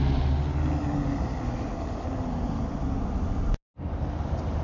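Low, steady drone of a running vehicle engine with road noise, broken by a sudden fraction-of-a-second dropout to silence about four seconds in.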